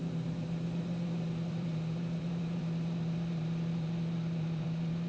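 A steady low hum with several overtones, holding one pitch, then sliding down in pitch and dying away near the end, like a motor winding down.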